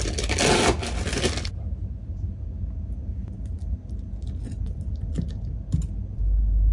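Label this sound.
plastic wrapper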